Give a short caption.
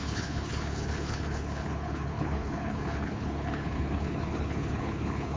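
Tow-behind brush chipper's engine running steadily at high speed.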